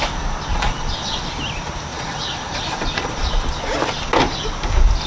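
A single sharp click about four seconds in as the plastic front bumper cover of a Hyundai Sonata is handled. Faint footsteps and faint bird chirps sound behind it.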